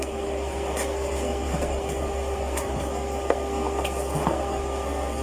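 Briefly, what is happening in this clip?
A steady machine hum, with faint scattered taps and rustles as a computer mouse and its small cardboard box are unpacked by hand.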